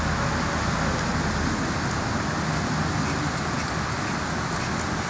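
Steady rushing noise of wind on the microphone, with no distinct whir or knock standing out.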